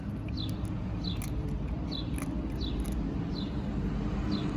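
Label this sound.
kitten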